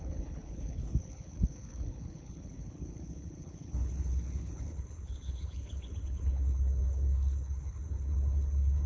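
Insects in grassland chirring in one steady high-pitched tone. A low rumble comes in about three and a half seconds in, and there are a few faint clicks near the start.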